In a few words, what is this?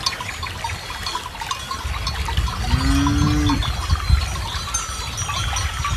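cow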